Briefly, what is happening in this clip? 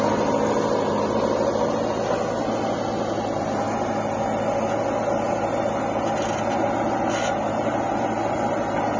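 Diesel engine of a JCB 3DX backhoe loader running steadily under load as it works the backhoe.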